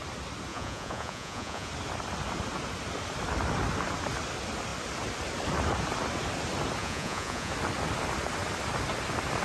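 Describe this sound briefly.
Steady roar of white-water rapids in a fast mountain river, with a few louder low rumbling surges.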